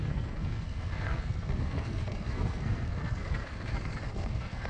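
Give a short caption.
Mountain bike rolling over a rocky dirt singletrack.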